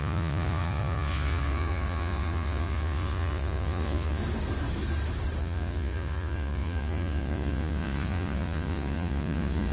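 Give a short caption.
Long freight train of boxcars, tank cars, hoppers and gondolas rolling past, steel wheels rumbling and clacking steadily over the rail joints.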